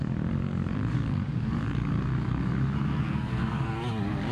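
Motocross dirt bike engines running on the track. Near the end a bike close by gets louder, its engine pitch wobbling rapidly up and down as the rider works the throttle.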